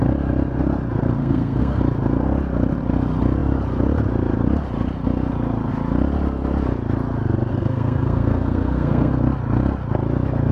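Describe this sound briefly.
Trail motorcycle engine pulling up a climb, its pitch rising and falling as the throttle opens and closes, with a few sharp knocks and clatter along the way.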